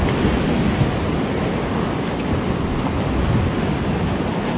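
Steady wind rush on the microphone over open saltwater, with waves washing around.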